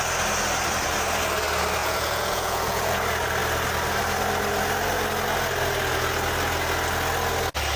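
Off-road vehicle's engine running steadily, with a brief break near the end.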